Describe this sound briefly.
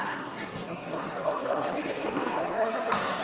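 Badminton rackets hitting the shuttlecock in scattered sharp smacks during doubles play, echoing in a large hall over the steady chatter of spectators.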